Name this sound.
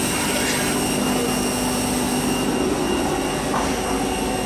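CNC lathe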